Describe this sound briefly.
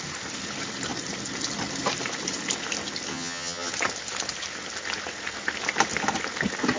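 Potato patties (maakouda) deep-frying in a pan of hot oil: a steady sizzle and bubbling, with scattered louder pops and crackles as more patties are laid into the oil.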